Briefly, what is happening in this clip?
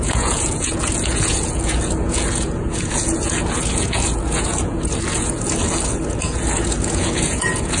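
A spoon stirring and folding a thick crab cake mixture in a glass bowl, with irregular clinks and taps of the spoon against the glass.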